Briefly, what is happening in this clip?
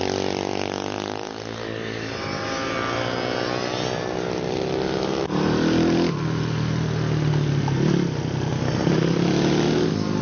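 Pit bike (mini motorcycle) engines revving hard, the pitch rising and falling again and again as the bikes accelerate, back off and pass by.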